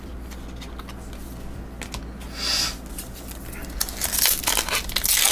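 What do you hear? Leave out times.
Trading-card pack wrappers being torn open and crinkled, in two bouts of crackly rustling.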